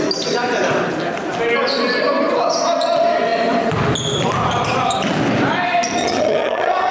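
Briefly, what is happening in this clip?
Live basketball game sound in an echoing gym: a ball bouncing on the hardwood floor, sneakers squeaking, and players calling out.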